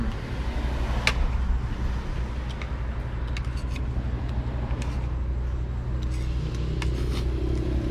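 Steady low rumble of a motor vehicle's engine running nearby, with a few sharp clinks of spoons and forks on plates, the strongest a little over a second in.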